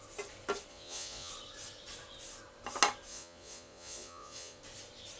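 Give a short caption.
A spatula scraping and knocking against a non-stick frying pan, stirring flour cooking in melted butter.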